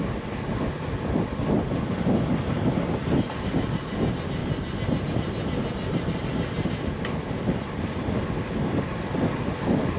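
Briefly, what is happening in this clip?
Steady, loud wind rush buffeting the microphone of a road bike descending at over 30 mph.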